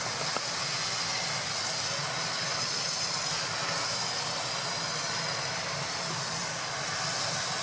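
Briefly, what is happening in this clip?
Medical helicopter's turbine engines running on the ground, a loud, steady whine and rush that holds level throughout.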